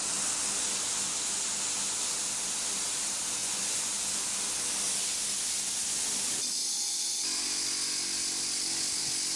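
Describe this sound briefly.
Villager VLN355 bench grinder running, its wire wheel brushing rust off an old steel file: a steady motor hum under a loud hissing scratch of wire bristles on metal. The sound changes abruptly in tone a few times.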